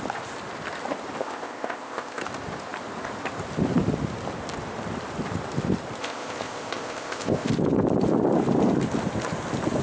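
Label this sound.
wind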